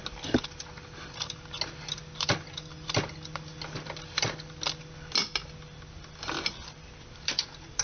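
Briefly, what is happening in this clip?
Metal hand tools clicking and clinking irregularly, a ratchet and wrench working loose the two bolts that hold a wastegate actuator.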